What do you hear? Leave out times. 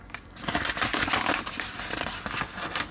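A folded paper instruction sheet being unfolded by hand.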